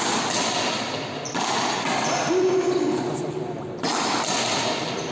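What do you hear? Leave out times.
Frontenis rally in an indoor fronton.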